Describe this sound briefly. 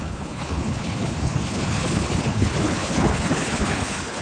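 Rushing noise of river water running over stones, mixed with wind buffeting the microphone.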